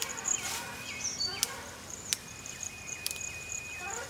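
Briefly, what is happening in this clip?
A high, rapidly pulsing insect trill runs on steadily.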